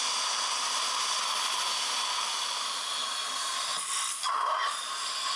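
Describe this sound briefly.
High-speed dental handpiece whining steadily as it grinds enamel from the front teeth, taking about half a millimetre off to make room for porcelain veneers.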